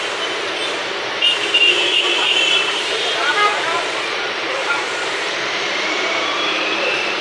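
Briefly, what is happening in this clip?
Busy street junction traffic: motorcycles and cars running.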